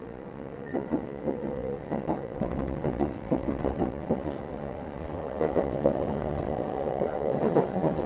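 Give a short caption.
Cab-interior running sound of a Series 701 electric train.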